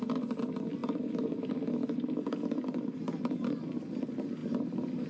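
Atlas V rocket climbing under its RD-180 main engine and five solid rocket boosters: a steady low rumble with a scatter of sharp crackles through it.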